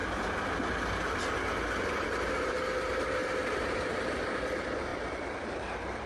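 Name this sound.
diesel locomotive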